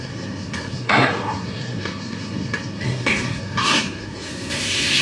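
Plastic toiletry bottles being set down and knocked against each other in a wicker basket on a marble counter. A sharp clack comes about half a second in, a few lighter knocks follow, and a hissing rush lasting about a second comes near the end. A faint steady low hum runs underneath.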